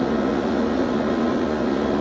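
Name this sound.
hum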